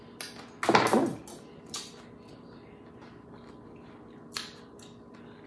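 Knife cutting through baked slider rolls on a plastic cutting board: a few short clicks and scrapes, the loudest and longest about a second in, over a faint steady hum.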